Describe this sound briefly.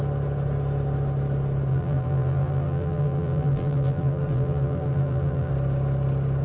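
Motorcycle engine running under way.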